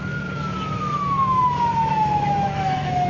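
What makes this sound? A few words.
siren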